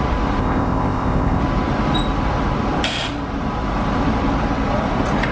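A New Orleans streetcar running along its tracks, heard from on board: a steady low rumble of the moving car, with a brief hiss about three seconds in.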